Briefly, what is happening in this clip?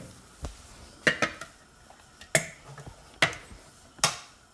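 Canned chicken broth being poured into a stainless steel pot of soup stock, liquid splashing in, amid a series of sharp metal clinks and knocks from the cans and pot.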